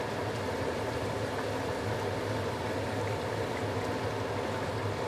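Braising sauce simmering in a wok over a lit gas burner: a steady, even hiss.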